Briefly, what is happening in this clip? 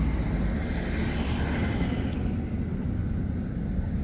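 Street traffic driving past.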